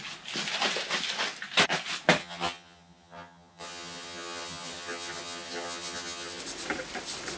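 Rustling and rubbing as a cloth is handled and wiped, with a few sharper scrapes, for about three seconds. Then, under a steady faint hiss, come light small clicks and taps of fingers working at a plastic brake lever.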